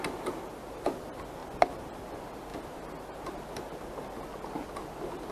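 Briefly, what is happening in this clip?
Light metallic clicks and ticks of a screw being started and turned with a hand screwdriver into a stepper motor's metal mounting bracket.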